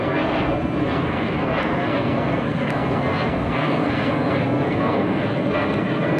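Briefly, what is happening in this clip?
Twin-engine jet airliner climbing out overhead after takeoff, its engines making a steady loud roar. A high whine in the engine noise slowly falls in pitch as the jet passes and moves away.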